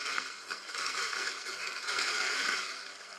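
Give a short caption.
Eureka Mignon Specialita espresso grinder's motor and flat burrs running, grinding out the last beans left inside.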